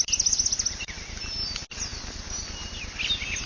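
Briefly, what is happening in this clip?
Birds chirping and calling.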